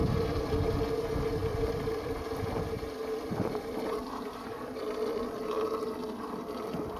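Water from a hose running into a steel air-compressor tank through its top port, a steady rushing with a ringing hum, to rinse rust flakes out of the tank. It starts and stops abruptly.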